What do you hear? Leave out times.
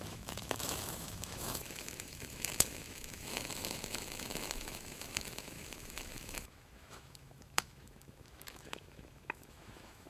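Steak sizzling on a wire grill over a campfire, with the wood crackling and sharp pops.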